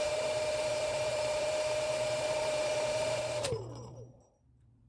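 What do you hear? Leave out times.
X20V cordless drill running at speed, turning the shaft of an unloaded wind turbine generator.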